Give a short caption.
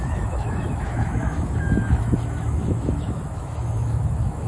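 Wind buffeting the microphone, with birds calling.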